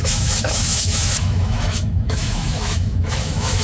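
Paintbrush stroking white paint over a cardboard pizza box: a soft brushing rub, broken by two short pauses between passes.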